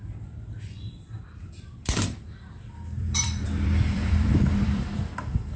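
Spring-loaded desoldering pump snapping as it is cocked and fired to suck solder off a circuit-board joint: one sharp click about one and a half seconds in, another a second later, and a quick cluster of clicks near the end.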